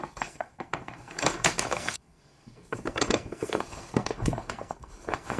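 Brown kraft-paper shopping bag rustling and crinkling as a hand rummages inside it, in two spells with a short pause a little past one and a half seconds in.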